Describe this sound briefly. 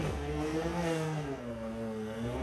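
A car engine being revved hard while stationary.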